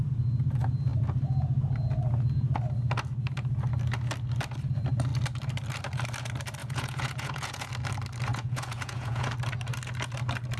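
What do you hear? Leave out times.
Cardboard toy box and clear plastic packaging being handled: scattered clicks and scrapes as the box is turned and opened.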